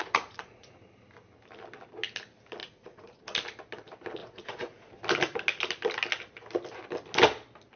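Plastic packaging tray clicking and crackling as a Mattel WWE Elite action figure is popped out of it by hand: an irregular string of short clicks, densest about two thirds of the way through, with a sharp loud snap near the end.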